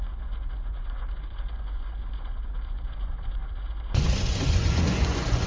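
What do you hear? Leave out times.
Car driving in heavy rain, heard from inside the cabin: a steady, muffled road and engine rumble.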